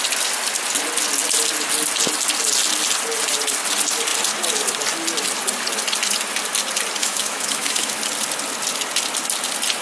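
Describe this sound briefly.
Steady heavy rain falling, with frequent sharp ticks of drops striking close to the microphone.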